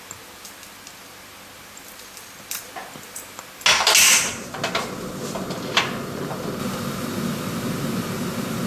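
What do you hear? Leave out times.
A stove being switched on under a saucepan.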